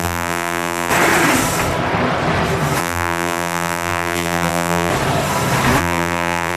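A mountain bike being ridden on an indoor dirt track: a steady rumble of tyres and drivetrain, with hissing noise that swells and fades every second or two.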